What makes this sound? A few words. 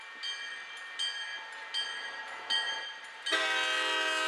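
train horn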